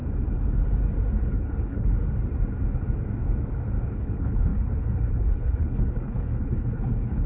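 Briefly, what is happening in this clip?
Steady low rumble of a car in motion: engine and road noise, with a faint engine hum whose pitch holds level for long stretches.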